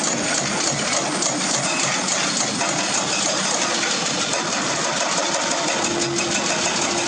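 Hydraulic breakers on two Doosan excavators (DX225LC and DX520LC) hammering limestone: a rapid, steady run of blows over the excavators' diesel engines running.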